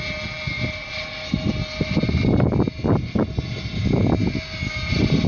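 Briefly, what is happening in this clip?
Radio-controlled scale CV-22 Osprey tiltrotor model flying overhead: a steady high whine from its rotors that drifts slightly in pitch as it passes.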